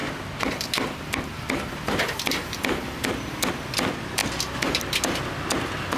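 Meat cleaver chopping grilled pork on a thick round wooden chopping block, quick even knocks about three a second.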